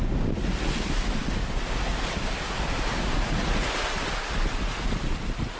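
Wind buffeting the microphone over the rush of waves along a sailing yacht's hull, surging and easing as the boat moves through rough, whitecapped sea.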